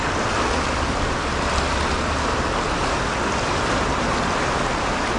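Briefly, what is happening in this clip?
Steady rushing of a fast-flowing trout stream, an even wash of water noise with a low rumble underneath.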